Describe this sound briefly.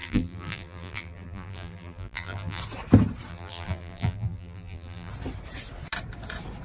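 Handling noise from a Technics SU-7700 amplifier's circuit board and metal chassis being turned over and set down on a workbench: a few dull knocks.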